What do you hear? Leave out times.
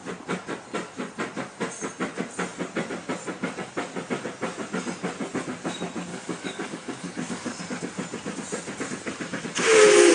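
C2-class narrow-gauge steam locomotive pulling away.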